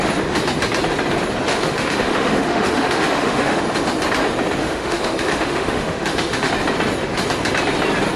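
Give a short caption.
Freight train of empty sulphur cars rolling past at speed: a steady rumble with rapid clicking and clatter of steel wheels over the rail joints.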